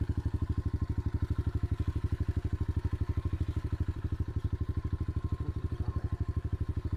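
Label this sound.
motorcycle engine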